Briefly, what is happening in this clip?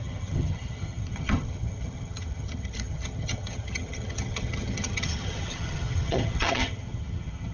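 Clicks and knocks of a MIG welding torch being handled and its neck worked on.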